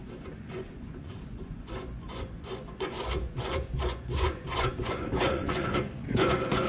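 A steel nut being spun by hand onto a freshly cut 3/4-16 thread on a shaft held in a lathe chuck, to check the fit. Metal rasps on metal, faint at first, then in quick repeated strokes about three a second from about three seconds in.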